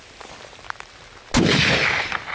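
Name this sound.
rifle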